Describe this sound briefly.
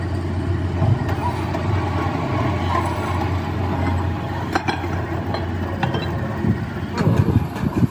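Pillar drill running with a steady hum as it drills into a cast pump body.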